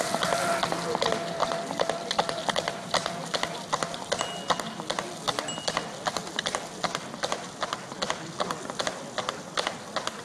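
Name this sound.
horse hooves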